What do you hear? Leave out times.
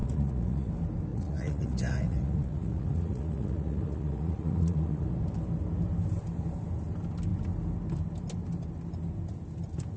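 Car interior noise while driving: a steady low rumble of engine and tyres.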